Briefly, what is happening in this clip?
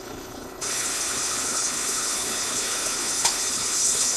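Compressed air hissing from a rag-wrapped air hose nozzle pressed against a Cuisinart coffee maker's water tube, blowing to clear a suspected clog.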